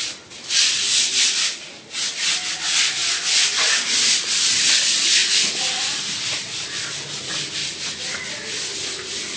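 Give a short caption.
Sandpaper rubbed by hand over a plastered wall in quick, continuous strokes, with a few brief pauses. This is the wall being prepared for a coat of primer.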